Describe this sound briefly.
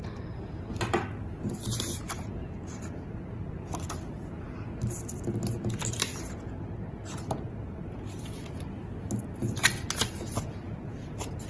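Paper index cards being handled and slid across a wooden tabletop: scattered short rustles and scrapes of card stock, over a steady low room hiss.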